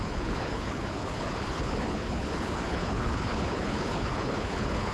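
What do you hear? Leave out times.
Rough sea surf crashing and churning against coastal rocks, a steady wash of noise with wind rumbling on the microphone.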